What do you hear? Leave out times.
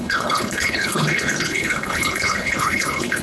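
Herb-infused oil draining from a mesh strainer into a container below: a faint, irregular patter of small drips.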